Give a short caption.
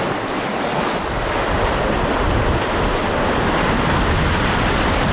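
Rushing whitewater of a fast river rapid heard from a packraft riding through it, with wind buffeting the microphone.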